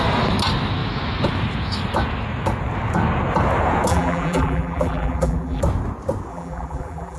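Irregular light metallic clicks and knocks as a 2015 Infiniti Q40's brake caliper and pads are handled and fitted back over the front rotor. A steady background rush fades about halfway through.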